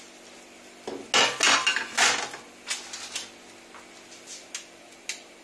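Metal baking tray set down on a stainless-steel rod trivet: a clatter of several sharp metallic knocks about a second in, followed by a few lighter clicks.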